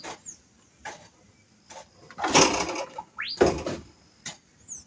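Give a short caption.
Scattered clicks, taps and knocks of plastic and metal as a handheld circular saw is handled and opened up by hand to get at its carbon brushes, one of which has burnt out.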